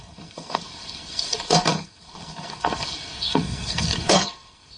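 Plastic drink bottle being flipped and knocking down onto wooden deck boards, a handful of separate hollow thuds, the loudest near the end.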